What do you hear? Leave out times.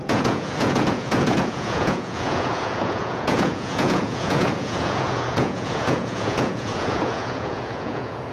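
Gunfire from AV8 Gempita eight-wheeled armoured vehicles.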